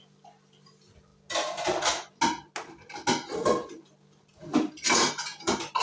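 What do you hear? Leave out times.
Dishes being washed in a sink: plates and metal pots knocking and clattering together amid the scrubbing.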